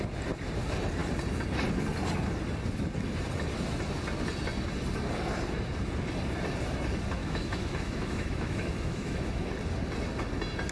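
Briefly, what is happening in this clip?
Freight train of open-top hopper cars rolling past close by, steel wheels running on the rails in a loud, steady, continuous noise.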